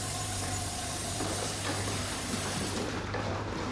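A steady hiss with a low hum beneath it. The highest part of the hiss falls away about three seconds in.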